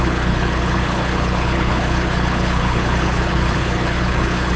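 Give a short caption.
An engine running steadily at constant speed, a deep even hum with no change in pitch.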